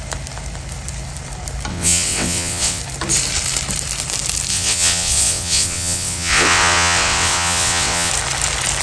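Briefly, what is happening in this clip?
Eggs sizzling in a hot frying pan, with scattered crackles.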